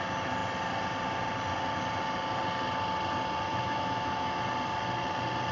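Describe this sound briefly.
Hydraulic power pack running: a 3 HP electric motor driving a radial piston pump, working against pressure as it is raised toward its 250 bar operating pressure. It gives a steady, unchanging hum with a high whine.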